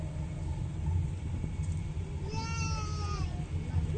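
Steady low rumble of an open shuttle cart driving along a paved road. A single short, high cry that falls a little in pitch comes about two and a half seconds in.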